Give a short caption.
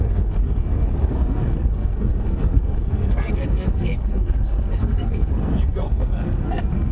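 Car driving at road speed, heard from inside the cabin: a steady low rumble of tyre, road and engine noise.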